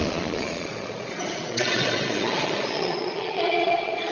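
Badminton play in a sports hall: a sharp racket hit on a shuttlecock right at the start, then shoes squeaking on the court floor as the players move.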